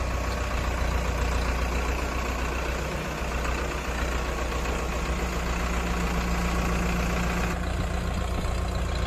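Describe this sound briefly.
Powertrac Euro 55 tractor's diesel engine running steadily.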